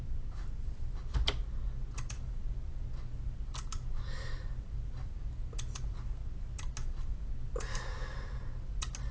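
Computer mouse button clicking at irregular intervals, roughly once a second and sometimes in quick pairs, as points are placed one by one with a manual punch digitizing tool.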